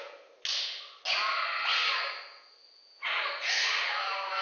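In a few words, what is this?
animal calls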